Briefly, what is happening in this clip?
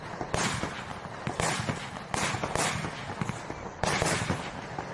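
Compound firework cake with 16 mm tubes firing a continuous barrage.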